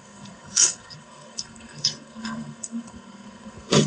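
Wet mouth and lip smacks while chewing ripe mango: a few sharp clicks, the loudest about a second in, others near two seconds and just before the end.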